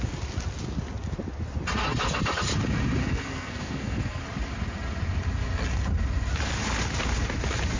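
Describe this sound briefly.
Groceries being loaded from a shopping cart into a car's back seat: plastic shopping bags rustling and crackling in bursts, with a few knocks of items set down, over a steady low rumble.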